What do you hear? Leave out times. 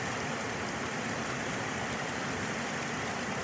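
Shallow river water rushing and splashing over and around rocks, a steady, unbroken rush.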